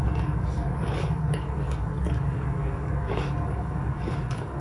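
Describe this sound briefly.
A person chewing a salted caramel cookie with chocolate and pretzel pieces: scattered small crunches and mouth clicks over a steady low hum.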